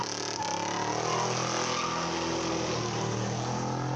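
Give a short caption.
Race car engine revving hard, its pitch rising and falling.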